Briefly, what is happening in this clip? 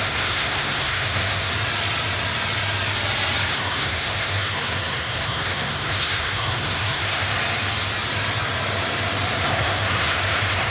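Doff superheated steam cleaner's lance jetting steam and near-boiling water onto stone patio slabs: a loud, steady hiss with a low, steady hum underneath.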